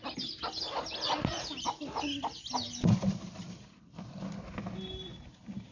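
Chickens clucking and chicks peeping in quick short calls, with two sharp knocks, the second the loudest sound. About three and a half seconds in it all drops away to a much quieter stretch.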